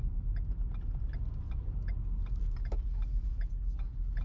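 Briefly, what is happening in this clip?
Steady low road and engine rumble heard inside the cab of a diesel Ford Super Duty pickup driving along, with scattered light clicks and rattles.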